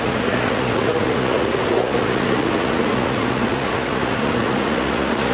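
R160 subway car standing at the platform, its air-conditioning and auxiliary equipment giving a steady, even hum.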